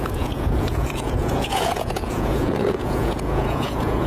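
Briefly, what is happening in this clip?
Crunching of a mouthful of packed snow bitten off a snowball and chewed: a rough, crackly crunch with many small sharp cracks.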